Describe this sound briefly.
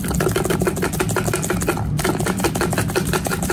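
A steak seasoning shaker shaken over a bowl of raw beef livers.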